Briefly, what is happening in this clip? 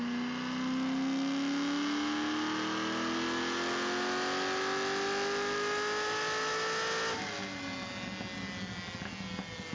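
A C6 Corvette Z06's 7.0-litre LS7 V8, fitted with an aftermarket heads-and-cam package, making wide-open-throttle dyno pulls.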